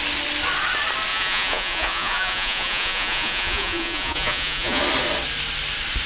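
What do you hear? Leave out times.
Egg-coated frog legs deep-frying in hot oil in a cast-iron skillet: a steady, loud sizzle.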